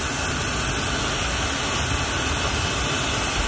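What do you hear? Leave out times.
Hair dryer blowing steadily, a constant even hiss, with a few brief low rumbles now and then.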